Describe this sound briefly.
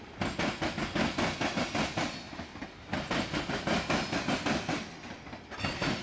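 Freight cars of a passing Norfolk Southern mixed freight train rolling by close up: covered hoppers and tank cars on steel wheels, clattering on the rails.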